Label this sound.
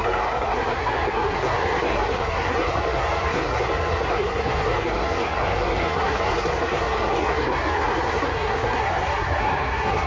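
diesel train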